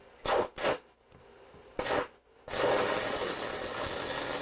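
Stick-welding arc from a 5/32-inch 6010 electrode overdriven at 215 amps, well past its usual limit of about 165 amps. Three short bursts come as the rod is struck. About two and a half seconds in, the arc catches and burns on steadily and loudly.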